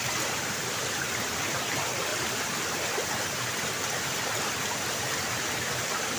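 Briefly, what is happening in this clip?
Shallow water running steadily down a narrow stone-walled channel, a constant even rush.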